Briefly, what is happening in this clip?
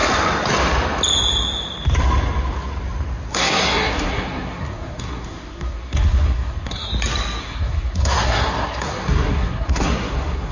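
Badminton rally on an indoor court.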